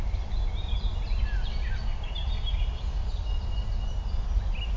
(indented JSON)
{
  "title": "Berlin, Buch, Mittelbruch / Torfstich - wetland, nature reserve",
  "date": "2020-06-19 07:00:00",
  "description": "07:00 Berlin, Buch, Mittelbruch / Torfstich 1",
  "latitude": "52.65",
  "longitude": "13.50",
  "altitude": "55",
  "timezone": "Europe/Berlin"
}